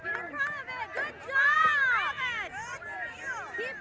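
Several high-pitched voices shouting and calling out over one another, with the loudest, long rising-and-falling shout about two seconds in.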